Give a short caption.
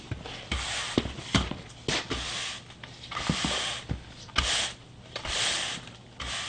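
Push broom sweeping a concrete floor.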